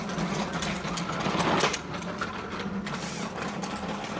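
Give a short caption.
Cordless drill running steadily as it bores a hole through a vinyl shutter into house siding.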